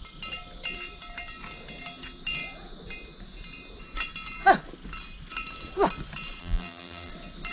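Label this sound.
animal bell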